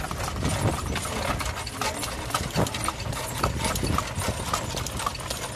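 Horse's hooves clip-clopping on a paved road, heard from the cart the horse is pulling, over steady rolling noise from the cart.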